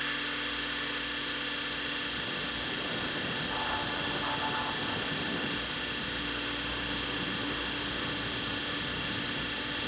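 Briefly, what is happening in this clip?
Model helicopter's motor and rotor as heard from its onboard camera: a steady whine of several held tones.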